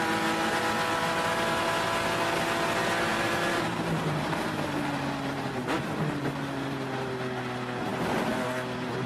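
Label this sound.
race car engine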